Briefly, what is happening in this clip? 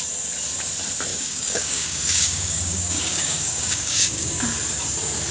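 A Rottweiler breathing and sniffing close to the microphone.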